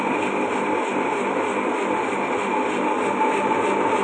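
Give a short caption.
Electric mixer grinder running steadily at speed, its stainless steel jar blending coriander leaves with water into juice: a loud, even motor whine over the churning of the liquid.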